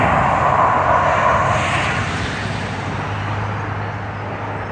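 A passing motor vehicle, its tyre and engine noise fading slowly away.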